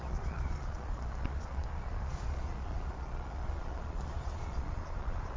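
Low, steady rumble of handling noise on a handheld camera, with faint rustling and a few small clicks.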